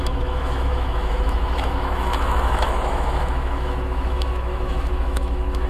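A steady, droning dark-ambient noise soundtrack: a continuous low rumble with a fast-pulsing hum, several held tones above it, and scattered sharp clicks.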